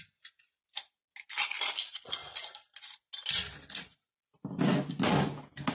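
Hands turning the cable adjuster on a Shimano Nexus 8 hub's shifting unit to line up its setting marks: irregular small clicks and scrapes of plastic and metal, loudest about four and a half seconds in.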